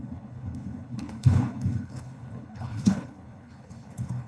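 Typing on a computer keyboard: scattered key clicks at an uneven pace, two of them heavier about a second and a half and three seconds in, over a steady low hum.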